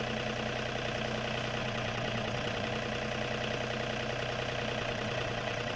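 John Deere 4210 compact tractor's diesel engine running steadily at an even pitch, driving the hydraulics for a homemade log-splitter ram.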